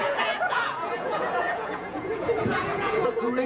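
Speech: several voices talking and chattering over one another.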